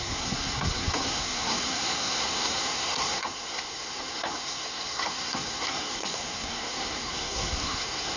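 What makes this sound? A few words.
wrench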